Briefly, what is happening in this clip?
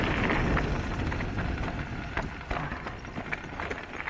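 Downhill mountain bike rolling fast over a dirt and gravel trail: tyres crunching over the ground with many sharp rattles and clicks from the bike as it hits bumps.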